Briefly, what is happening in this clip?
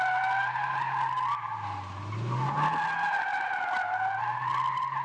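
A 2002 Chevrolet Corvette spinning doughnuts.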